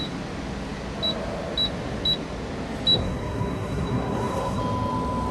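Keypad on a CNC panel saw's control panel beeping five times, short high beeps as buttons are pressed. About three seconds in a steady whine sets in and holds: the stepper motor driving the fence along its ball screw to the set position.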